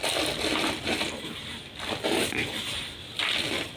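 Pieces of gym chalk crushed and crumbled in a bare hand, a run of dry crunches with a sharper one about two and a half seconds in.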